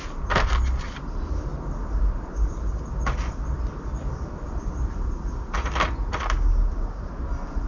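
Hands handling a clear plastic box of butternut squash seeds and pressing the seeds into a plastic seed tray: a sharp rustle at the start, then a few brief scattered rustles and clicks over a low rumble.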